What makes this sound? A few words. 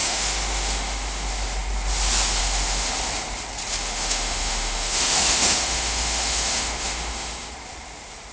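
plastic bags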